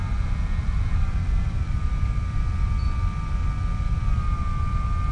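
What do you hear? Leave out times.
Electric motor and propeller of a Skyhunter FPV plane whining steadily in flight, heard from the plane's own microphone. The pitch steps up and down a few times as the throttle changes. Heavy wind rumble from the airflow lies underneath.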